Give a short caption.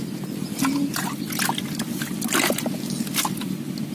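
Hands splashing and squelching in a shallow hole of muddy water, groping for catfish.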